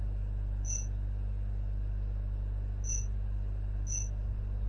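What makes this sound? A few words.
mouse click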